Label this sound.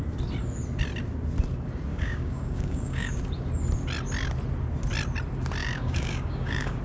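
gull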